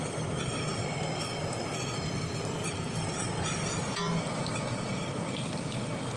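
Crayfish meat frying in butter in a pan on a portable gas camp stove: a steady low sizzle as the pieces are laid in with tongs, with one short sharp sound about four seconds in.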